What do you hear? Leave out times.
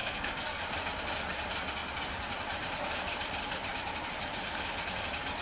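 Small narrow-gauge diesel locomotive running slowly while hauling coaches, its engine giving a steady, rapid clatter.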